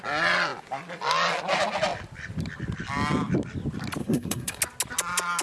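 A flock of domestic geese honking in separate calls every second or so. A rough rumble and a quick run of sharp clicks come in the middle, between the calls.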